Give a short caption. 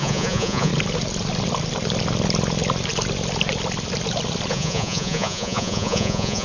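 Steady sound of running water, trickling and pouring, with scattered small splashes.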